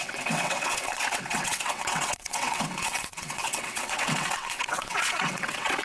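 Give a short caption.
Two-liter plastic soda bottle crackling and crinkling as an X-Acto knife cuts all the way around it, a dense run of small sharp clicks.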